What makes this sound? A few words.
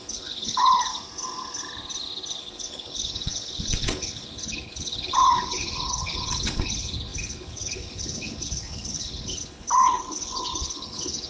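animal call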